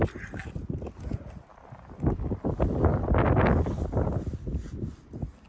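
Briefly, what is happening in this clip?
Boots crunching over a shingle beach, pebbles clicking and shifting underfoot.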